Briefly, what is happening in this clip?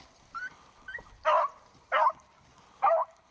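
Beagles baying as they run a rabbit's scent trail: a string of drawn-out bawls and shorter yelps from more than one hound, one call after another with short breaks.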